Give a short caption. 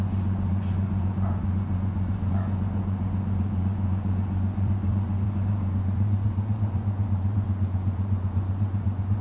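A canal barge's diesel engine running steadily at low revs while the boat manoeuvres, a deep, even hum.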